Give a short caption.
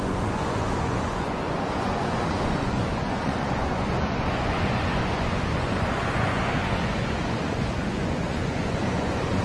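Ocean surf breaking and washing up the beach, a continuous rush that swells and eases as the waves come in. Wind rumbles on the microphone underneath.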